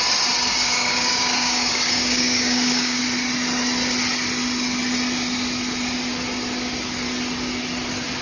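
Continuous conveyor frying machine running on test: its electric motors and pumps (circulation pump, mesh-belt conveyor drive) give a steady hum with a constant low tone over a hiss. The tone fades near the end.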